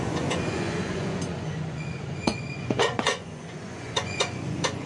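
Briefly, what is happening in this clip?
Light hammer taps and metallic clinks from a thin steel ABS sensor disc being straightened on a flat metal block, and the disc clicking against a glass plate as it is checked for flatness. The disc is bent, which keeps the ABS warning light on. The taps come in short irregular clusters throughout.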